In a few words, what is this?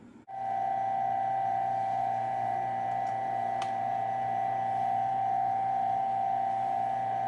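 hum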